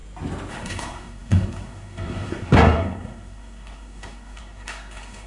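Soft handling and rustling, a thump, then one loud sharp slam about two and a half seconds in that rings off briefly, like a drawer or door banged shut; a couple of faint clicks follow near the end.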